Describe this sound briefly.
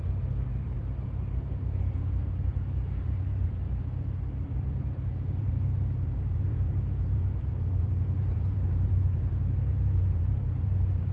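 Steady low engine drone that slowly grows louder.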